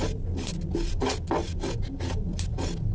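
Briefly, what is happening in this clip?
Steel spoon scraping and stirring fennel and yellow mustard seeds across a dry non-stick tawa as they are dry-roasted: a run of short, irregular scrapes.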